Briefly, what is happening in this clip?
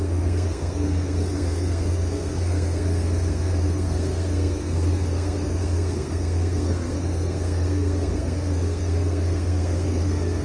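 Compressed-air spray gun hissing as it lays a colour coat on a car bumper, over the steady low hum of the spray booth's air system.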